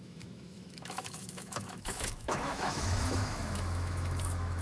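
Keys jangle and click in the ignition, then the pickup truck's engine is cranked and catches about two seconds in, settling into a steady idle.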